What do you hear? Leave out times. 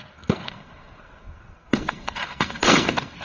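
Several shots from Beretta Silver Pigeon over-and-under shotguns fired at flying pheasants, sharp cracks of differing loudness from more than one station.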